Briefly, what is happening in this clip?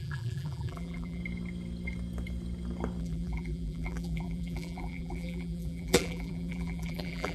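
Hot water poured from a kettle into a coffee filter, with coffee dripping through into the thermos below, over a steady low hum.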